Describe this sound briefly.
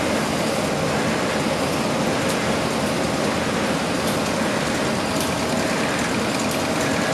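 An Octans 126WS bag-making machine running: a steady mechanical hum and rattle of rollers and drive.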